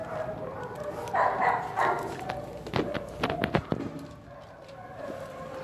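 A dog barking: a loud burst about one and a half seconds in, then a quick run of short, sharp sounds around three to four seconds in.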